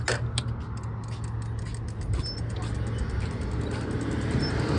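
Road vehicle engine running steadily in street traffic, growing louder toward the end, with a couple of sharp clicks near the start.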